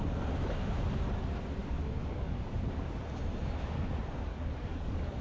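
Steady low rumble of wind buffeting the microphone, mixed with motor and water noise, on a small open boat under way.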